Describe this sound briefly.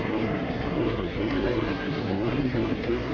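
Honda CR250R two-stroke single-cylinder motocross engine revving up and down under load in sand, its pitch rising and falling quickly over and over, with a noisy rush of wind behind it.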